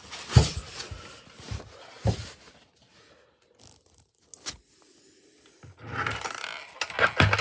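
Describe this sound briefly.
Irregular clicks, knocks and scrapes of hard plastic toys being handled on a wooden floor.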